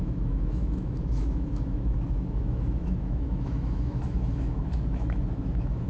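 A person chewing a mouthful of food with faint soft clicks, over a steady low rumble of background noise.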